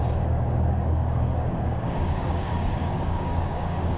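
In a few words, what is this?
vehicle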